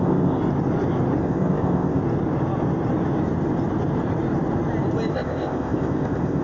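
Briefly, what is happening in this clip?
Airliner cabin noise in flight: a steady, unchanging rush of engine and airflow noise with a low hum.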